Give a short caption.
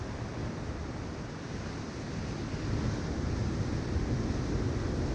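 Ocean surf breaking and washing up a sandy beach in a steady roar, with wind rumbling on the microphone.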